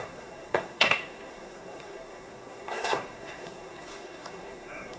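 Knife cutting through a baked oven pancake and clicking and scraping against the metal baking tray: a few short clicks, the loudest about a second in, and a longer scrape about three seconds in. A faint steady hum underneath.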